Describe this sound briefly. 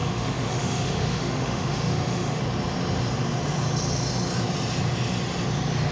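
Benchtop spindle sander running steadily with a vacuum hooked up for dust collection, as plywood is sanded against the spinning drum.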